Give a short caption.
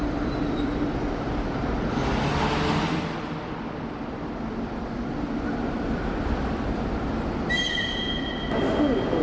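ChME3 diesel shunting locomotive's six-cylinder engine running steadily with a strong steady hum.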